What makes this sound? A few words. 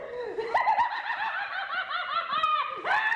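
animatronic prop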